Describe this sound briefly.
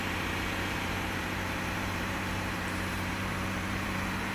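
Diesel engine of a worn JCB JS200SC crawler excavator running steadily under load as the machine climbs onto a lowbed trailer, with a growling hydraulic pump.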